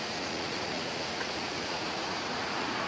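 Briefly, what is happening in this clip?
Waterfall water cascading over rocks with a steady rushing noise.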